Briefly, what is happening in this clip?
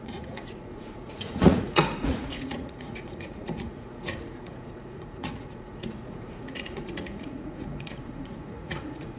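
Hand tools scraping and tapping along the edge of a metal scooter deck as grip tape is creased and cut: irregular scrapes and light clicks.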